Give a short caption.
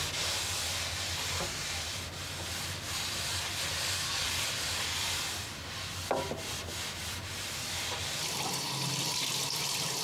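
Kitchen tap running into a sink, the stream splashing over hands rinsed beneath it.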